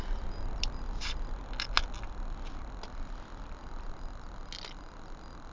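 Low steady wind rumble on the microphone, with a few short sharp clicks and taps as a drink can is handled and sipped from.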